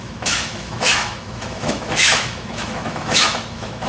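Oblique kicks thrown and evaded in a martial-arts drill: about four short, sharp hissing bursts, roughly one a second, each dying away quickly.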